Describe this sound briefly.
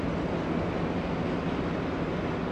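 Train running steadily: a low, even engine hum under a constant rushing noise.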